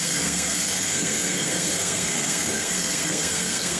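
Pot of water boiling on the fire, a steady hiss, with one faint tick near the end.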